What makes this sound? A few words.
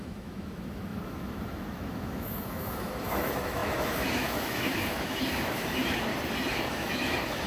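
electric train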